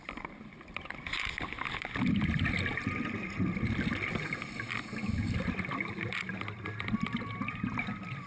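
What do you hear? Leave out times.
Scuba regulator exhalations heard underwater.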